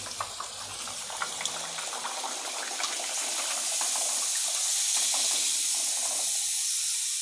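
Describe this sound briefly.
A puri deep-frying in hot refined oil in a steel kadai: a steady sizzle with fine crackling.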